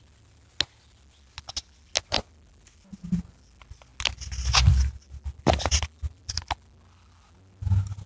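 Handling noise from a phone camera being picked up, moved and set down: scattered clicks, fingers rubbing over the microphone, and a few soft low thumps.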